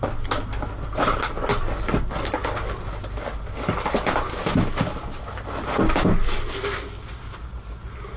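Plastic shrink wrap on a sealed trading-card box being slit with a box cutter and torn off, faint crinkling and tearing in short uneven bursts that die away shortly before the end.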